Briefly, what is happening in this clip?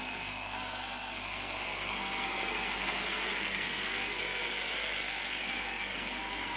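Massey Ferguson 385 tractor's four-cylinder diesel engine running steadily as it pulls a laser land leveller, with the hiss of the scraper blade dragging through dry soil.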